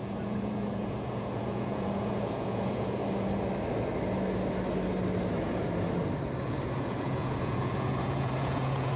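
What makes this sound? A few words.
garbage truck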